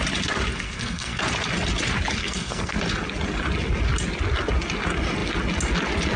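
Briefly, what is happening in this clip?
Bicycle rolling along asphalt and a concrete sidewalk: a steady low rumble of tyres and wind on the phone's microphone, with scattered, irregular sharp clicks and knocks.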